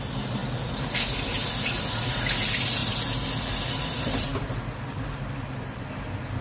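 Kitchen tap running into a stainless steel sink while a cloth is rinsed under it. The water starts about half a second in, runs for about three and a half seconds, then stops.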